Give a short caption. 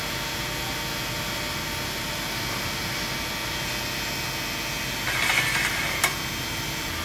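Amada HFBO 110-ton hydraulic press brake running, its pump giving a steady hum with several steady tones.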